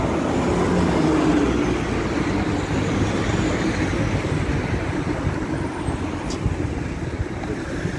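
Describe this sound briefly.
City street traffic.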